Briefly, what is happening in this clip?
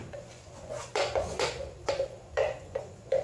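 White plastic spatula scraping and knocking against the inside of a plastic blender jar as thick soap paste is scooped out into plastic tubs.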